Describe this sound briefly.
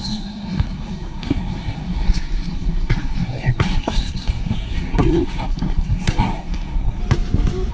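Outdoor ambience with a steady low rumble and scattered sharp clicks and knocks.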